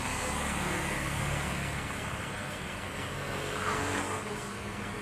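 Steady hum of road traffic running without a break.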